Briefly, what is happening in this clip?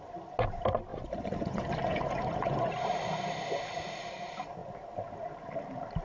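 Scuba regulator breathing underwater.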